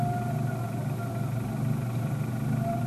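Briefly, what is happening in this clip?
A car engine idling, a faint, steady low hum.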